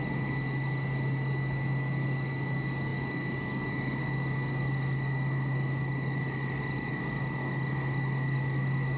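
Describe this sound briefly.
Steady cabin noise inside a Tupolev Tu-134B-3 in flight: the drone of its two rear-mounted Soloviev D-30 turbofans, a constant low hum under a steady high whine.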